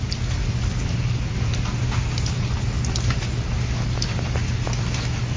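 Shallow water trickling over gravelly ground, heard as irregular small drips and patters, over a steady low hum. A few brief high chirps that fall in pitch come in about halfway through.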